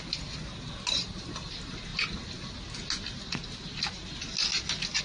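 Light, irregular clicks and taps of someone eating steamed fish with a metal spoon from a ceramic sauce bowl and plate, about a dozen in all, several close together about four and a half seconds in.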